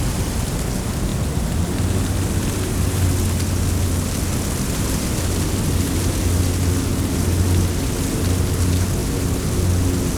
burg/wupper: nähe diederichstempel - the city, the country & me: dry leaves of a bush rustling in the wind
the city, the country & me: february 8, 2012
Solingen, Germany, 8 February